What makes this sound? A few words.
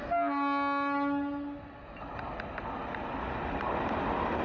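train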